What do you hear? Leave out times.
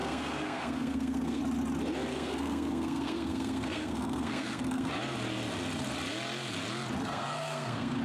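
Mud racing trucks' engines revving hard at full throttle, the pitch rising and falling as they power through the mud pit.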